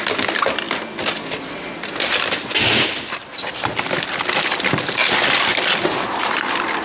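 Plastic food packaging and cardboard trays crinkling and knocking as packs are handled inside a plastic wheelie bin, with a louder crackle about two and a half seconds in.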